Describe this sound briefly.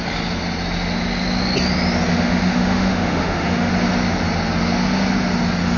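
Logging truck engines running.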